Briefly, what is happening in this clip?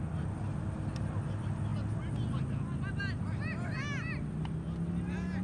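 A steady low motor drone that rises and falls in pitch a few times.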